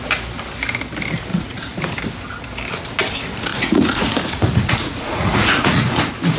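Footsteps on a hardwood floor with scattered light clicks, knocks and rustles of an accordion being carried and handled, the loudest knock about halfway through.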